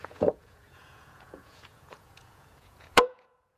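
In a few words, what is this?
hammer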